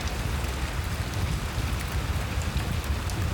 Sound effects > Natural elements and explosions
Rain Falling Hard Outside
Rain falling hard on building outside Sound is my own, recorded on an iPhone 12